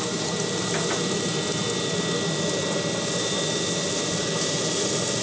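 Pellet grill running hot, its burning fire pot and combustion fan giving a steady roar with a thin steady whine in it.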